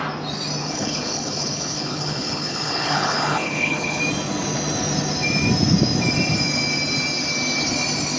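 SBB RABe 503 (ETR 610) tilting train rolling slowly into the station with a steady high-pitched squeal from its running gear, in two tones, over the low rumble of the train, growing louder as it draws near.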